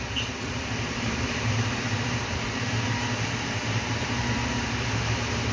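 Steady background room noise: a low hum with a faint hiss, and no distinct sound events.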